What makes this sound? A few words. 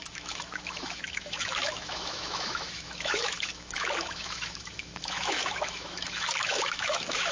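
paddle splashing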